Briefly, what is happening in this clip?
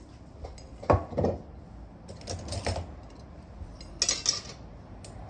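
Kitchen dishes and cutlery being handled: a series of short clinks and clattering knocks, some in quick clusters.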